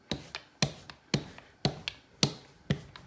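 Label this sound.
rolling pin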